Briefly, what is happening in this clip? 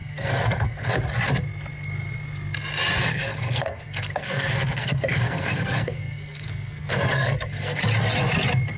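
Thick freezer frost being scraped off the walls of a freezer compartment with a flat scraper, in runs of quick rasping strokes broken by short pauses, over a steady low hum.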